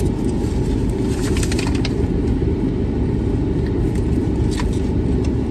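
Steady low rumble inside a parked car's cabin, with a few faint light clicks about two seconds in and again near the five-second mark.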